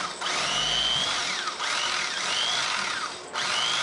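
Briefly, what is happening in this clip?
Corded electric carving knife running in a string of short start-stop runs, its motor whine swooping up and down as the blades saw through a foam case insert.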